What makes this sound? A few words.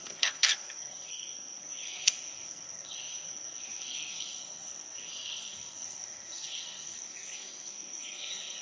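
insects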